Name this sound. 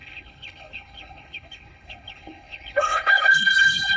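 rooster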